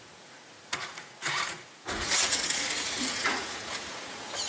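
Radio-controlled car's tyres spinning and sliding as it does donuts: a faint rushing noise that starts about two seconds in, after a click and a short scuff.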